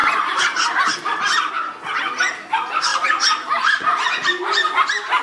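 Puppies yapping: a quick, continuous run of short, high-pitched barks, several a second.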